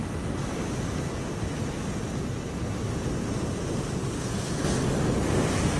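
Heavy surf churning and washing against rocks, with wind buffeting the microphone; it grows louder about four and a half seconds in.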